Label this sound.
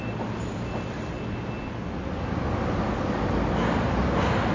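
traffic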